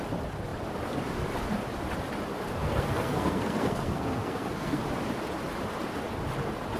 Port Dalhousie East Pier terminus, St. Catharines, ON, Canada - East Pier
The sound of Lake Ontario at the newly-rebuilt Port Dalhousie East Pier (St. Catharines, ON). First we hear the Zoom H2n on the surface of the pier, then amid the rock berm below the pier surface but above the water, then we hear the Aquarian Audio H2a hydrophone about a half meter underwater at 2 close locations. The Port Dalhousie Piers, first constructed in the 1840s at the terminus of the second Welland Canal, extend the mouth of Port Dalhousie harbour on both the east and west banks. The piers were closed for safety reasons in 2015 and re-opened in June 2021.